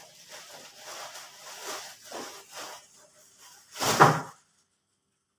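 Rustling and handling noises as glitter-paper leaves and a plastic glue bottle are worked over a cardboard cake board, with one louder sudden rustle-and-bump about three and a half seconds in.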